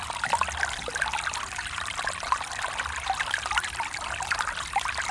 Bonya Residence Ghana - Little Stream in Bonya residence Ghana.
Little Stream in Bonya residence Ghana.
Date: 09.04.2022. Time: 8am. Temperature: 32°C.
subtle human and bird activity.
Format: AB.
Recording Gear: Zoom F4, RODE M5 MP.
Field and Monitoring Gear: Beyerdynamic DT 770 PRO and DT 1990 PRO.
Best listening with headphones for spatial immersion.
Eastern Region, Ghana, 9 April 2022